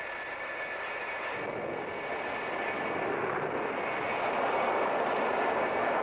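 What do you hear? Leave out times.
Jet aircraft engines running.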